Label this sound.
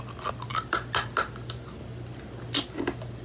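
clicks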